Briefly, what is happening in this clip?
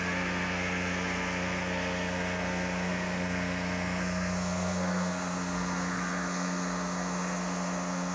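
CNC vertical milling machine cutting a metal part: a steady spindle whine made of several held tones over a hiss of cutting.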